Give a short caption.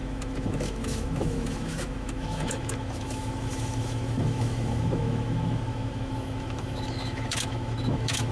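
Car engine idling with a steady hum, heard from inside the vehicle.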